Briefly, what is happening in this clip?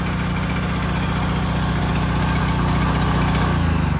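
Honda EB26 gasoline generator's engine running steadily.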